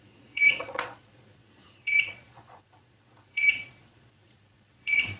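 FrSky radio transmitter beeping in binding mode: short, identical high-pitched beeps about every second and a half, four in all. The beeping signals that the transmitter is in bind mode while it pairs with a receiver.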